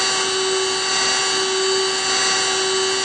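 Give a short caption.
Handheld rotary tool with a buffing wheel running at steady high speed while polishing guitar frets, a constant whine.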